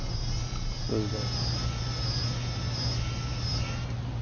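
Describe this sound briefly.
Light clicks of a small precision screwdriver working the screws out of a Samsung Galaxy S3's plastic midframe, over a steady low hum.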